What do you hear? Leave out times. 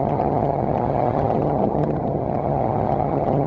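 Steady, dull rush of wind and road noise on a vehicle-mounted camera's microphone while riding at road speed, with a low engine hum underneath.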